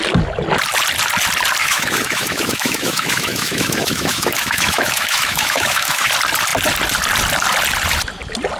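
Kayak paddle strokes: water splashing and trickling off the paddle blades in a dense, irregular hiss that starts about a second in and stops shortly before the end, with a few knocks of the paddle.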